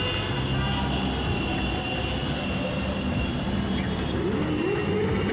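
Road traffic passing with a steady rumble, and from about four seconds in one vehicle's engine note rising, holding, then falling away.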